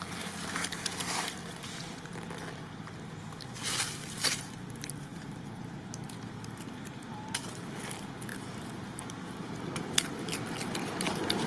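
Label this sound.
dry leaves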